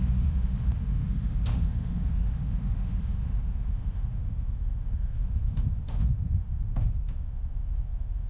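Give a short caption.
Steady low rumble of the Starlite Pioneer ferry's engines, heard on board.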